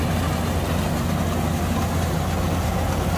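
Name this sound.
combine harvester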